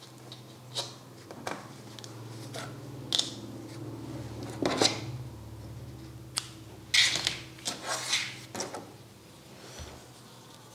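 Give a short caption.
Scissors snipping wool yarn, with a scatter of short clicks and handling noises over a faint steady low hum.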